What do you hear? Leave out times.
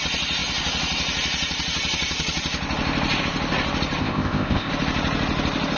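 Stationary diesel engine running steadily under load, belt-driving a large circular saw; the saw rips through waru (sea hibiscus) logs in several cuts, its higher ripping noise rising during each cut and falling back between them.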